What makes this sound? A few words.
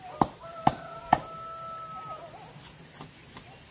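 chopping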